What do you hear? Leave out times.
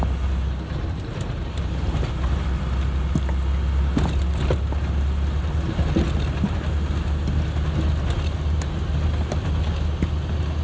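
Converted school bus driving along a rutted dirt road: a steady low drone of engine and road noise, with sharp knocks and rattles now and then as it jolts over bumps.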